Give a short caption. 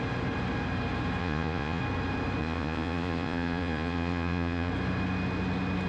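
Lawn tractor's engine running at low speed.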